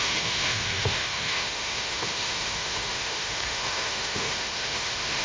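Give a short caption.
Vegetables sizzling in hot oil in a stainless steel pot as they are stir-fried with a wooden spatula: a steady hiss.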